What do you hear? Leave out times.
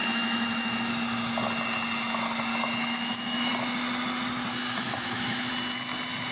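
Russell Hobbs electric hand mixer running steadily with a motor whine, its beaters churning through thick oat cookie dough.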